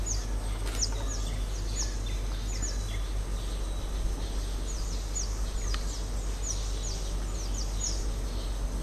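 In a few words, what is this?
bird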